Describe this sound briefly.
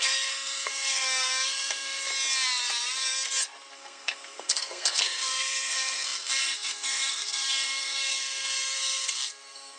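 Combination jointer-thicknesser planer running with a steady whine from its cutter head while wooden boards are planed, the cutting noise rising and falling as the wood passes the knives. The sound changes abruptly several times.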